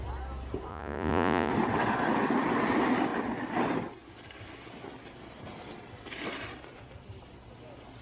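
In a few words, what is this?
snowboard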